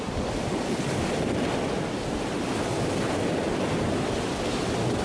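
Ocean surf washing in as a steady rush of waves. It swells louder about one and a half seconds in and again near the end.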